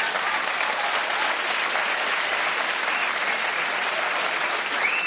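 Live audience applauding steadily, with a short high whistle from the crowd about five seconds in.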